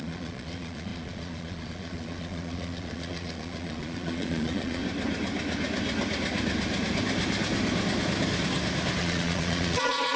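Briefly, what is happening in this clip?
ALCO diesel-electric locomotive hauling a passenger train, its diesel engine running under load as it approaches, getting steadily louder.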